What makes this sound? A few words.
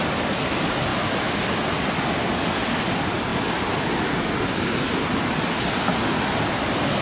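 rushing noise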